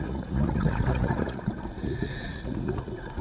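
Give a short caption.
Muffled underwater rumble and water noise picked up by a camera on a riverbed, swelling and easing, with scattered clicks and knocks.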